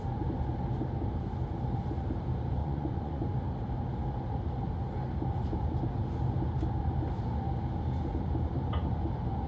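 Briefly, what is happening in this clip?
Cabin noise inside a Kyushu Shinkansen 800 series train running at speed: a steady rumble of the wheels and running gear on the track.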